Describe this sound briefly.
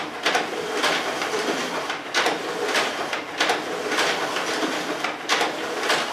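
Automatic document feeders of two office copiers drawing sheets through for double-sided scanning, one reversing each page to scan its back and the other scanning both sides in a single pass.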